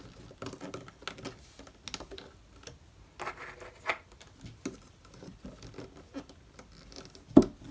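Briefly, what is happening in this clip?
Light scratching and small clicks of a plastic loom hook and rubber bands being worked over the pegs of a Rainbow Loom.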